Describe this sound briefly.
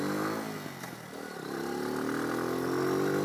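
Motorcycle engine accelerating through the gears.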